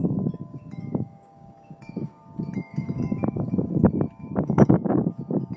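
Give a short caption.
Wind chimes ringing, several clear tones overlapping and lingering.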